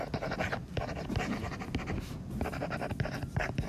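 A stylus tapping and scratching on a tablet screen as words are handwritten: an irregular run of short, faint strokes.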